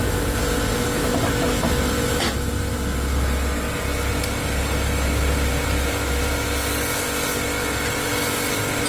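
An aluminium engine side cover being fitted by hand onto a Bajaj Pulsar 180's crankcase, with a single sharp click about two and a half seconds in and a few faint knocks, over a steady low hum.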